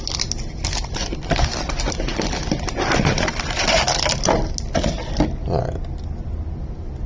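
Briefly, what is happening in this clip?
Foil-wrapped 2021 Topps Series 1 trading-card packs crinkling and rustling as they are pulled from a cardboard hobby box and stacked.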